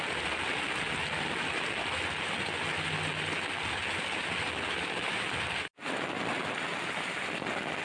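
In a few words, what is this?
rain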